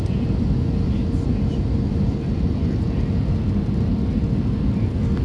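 Steady low rumble of an Airbus A320's engines and airflow heard inside the passenger cabin, with a constant hum running through it.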